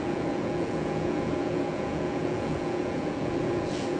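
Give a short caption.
A steady mechanical hum with a few constant tones running through it, unchanging in level.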